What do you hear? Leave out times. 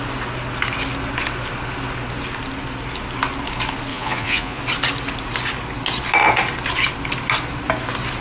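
Metal spoon stirring a thick gram-flour (besan) batter with chopped potato and onion in a stainless steel bowl: soft scraping and clinks of the spoon against the bowl.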